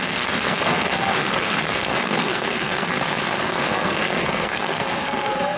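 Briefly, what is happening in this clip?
Castillo fireworks tower burning: its spark fountains give a steady loud hiss and crackle.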